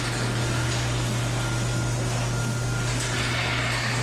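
Electric garage door opener running, a steady low motor hum as the sectional door travels on its tracks, now working after being programmed.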